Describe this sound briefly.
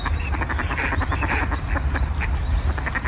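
Small birds chirping in short high notes.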